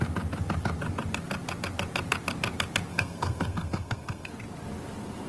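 Stiff bristle brush stippling acrylic paint onto a canvas panel: quick light taps, about seven a second, that stop about four seconds in.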